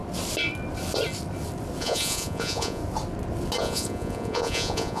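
Metal ladle scraping and knocking against a wok as the finished fried rice is gathered up, about ten strokes, one with a short metallic ring, over a light sizzle of hot oil.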